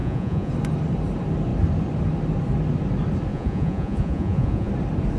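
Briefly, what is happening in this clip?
Airliner cabin noise while taxiing: the jet engines running at low power as a steady low drone.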